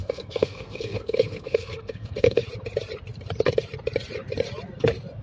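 Metal spoon stirring and scraping in a stainless steel bowl while chaat is mixed, clinking against the sides in quick, irregular strokes with a short ringing note after each knock.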